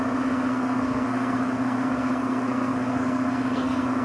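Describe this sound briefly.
Steady machine hum, a constant low drone that does not change, with a few faint clicks here and there.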